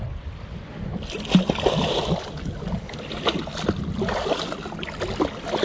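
Water splashing in irregular bursts beside a boat's hull as a hooked remora thrashes at the surface. The splashing starts about a second in and runs in several bursts until near the end.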